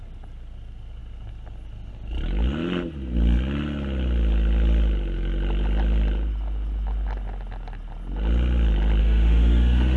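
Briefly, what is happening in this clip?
Exhaust of a 2015 MINI Cooper Hardtop with John Cooper Works exhaust, recorded at the twin tips while driving: the engine note climbs through two hard accelerations and a shorter rev change, each cut off suddenly when the throttle lifts or the gear changes. A few short, sharp pops come between the pulls.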